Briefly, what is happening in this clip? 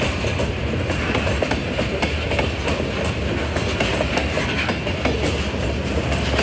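Freight train of covered hopper cars rolling past, their steel wheels running on the rails in a steady low rumble.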